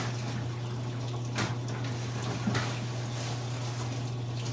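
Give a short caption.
Wire clothes hangers clinking and rattling against each other in irregular short bursts as they are handled and sorted, over a steady low hum.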